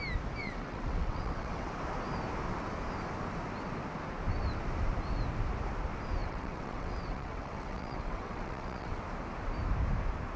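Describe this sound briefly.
Ocean surf breaking and washing over a rock shelf.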